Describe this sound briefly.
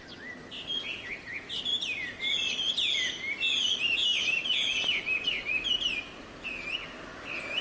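A songbird singing.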